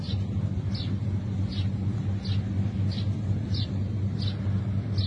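A short high chirp repeating evenly, about three every two seconds, over a steady low hum.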